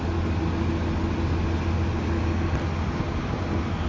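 Bus engine and road noise heard from inside the bus, a steady low drone with a constant hum as it climbs a mountain road.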